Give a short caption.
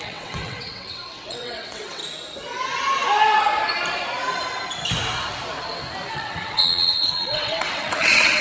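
Gymnasium sound of a basketball game: voices of players and spectators calling and shouting, echoing in the hall, with several louder shouts. A basketball bounces on the hardwood floor now and then.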